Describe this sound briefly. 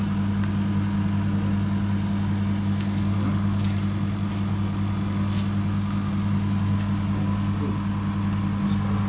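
Steady low hum of a running kitchen appliance motor. A few faint light clicks come from food and utensils being handled while a burger is put together.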